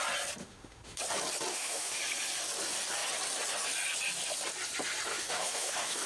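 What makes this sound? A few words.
water spray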